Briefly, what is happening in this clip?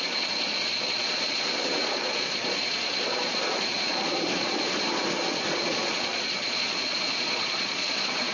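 High-pressure washer running, with a steady high whine over the hiss of its water jet spraying a car.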